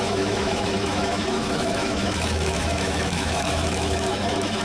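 Bench drill press running steadily, its motor humming, while a fine bit drills stitch holes through a leather sheath face. The low hum grows stronger for about two seconds in the middle.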